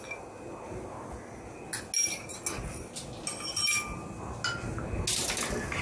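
Several light clinks of metal utensils against dishes and glass, a few separate knocks with a short ring. Near the end a ladle goes into the pot and stirs the chopped carrot and pineapple in their syrup, a rougher scraping and sloshing.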